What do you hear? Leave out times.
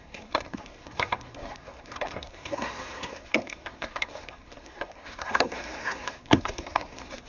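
Plastic wiring-harness connectors being worked loose from the back of a factory car radio's metal chassis: many sharp clicks and knocks with handling rattles.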